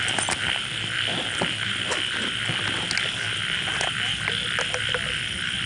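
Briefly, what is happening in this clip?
Night chorus of frogs and insects: a steady high-pitched drone with scattered short clicks and croaks.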